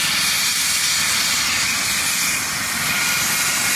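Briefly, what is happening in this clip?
Eurocopter EC135 twin-turbine rescue helicopter running on the ground with its rotor turning, ahead of lift-off. It makes a steady rotor and engine noise with a high turbine whine, growing slowly louder.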